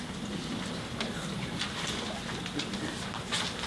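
Room noise in a hall full of people waiting to perform: a low murmur of voices with a few scattered small clicks and rustles.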